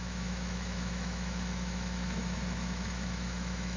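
Steady low electrical-sounding hum over a faint hiss: the background noise of the meeting's audio feed during a pause in speech.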